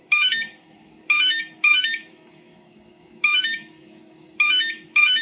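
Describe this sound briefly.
A computer system speaker, driven as a buzzer by an Arduino through a transistor, beeps as a water-leak alarm triggered by moisture bridging the sensor contacts. It gives short, loud, high-pitched beeps.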